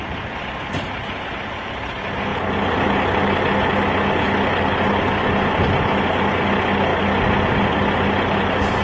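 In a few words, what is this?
truck engine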